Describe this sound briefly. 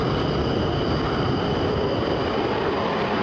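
F-22 Raptor jet fighter engine noise: a continuous loud jet rush with faint steady high whine tones.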